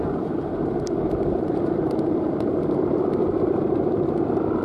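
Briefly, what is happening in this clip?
The bamboo-bow hummer (guangan) on a giant Balinese kite droning steadily in the wind.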